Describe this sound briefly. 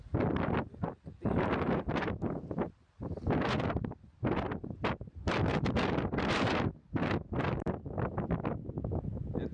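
Strong, gusty wind buffeting the microphone in loud, irregular blasts, with short lulls between gusts.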